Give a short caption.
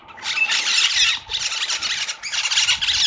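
A dense chorus of bird calls: many quick, high chirps and short gliding notes at once, in several stretches with brief breaks, starting and stopping abruptly.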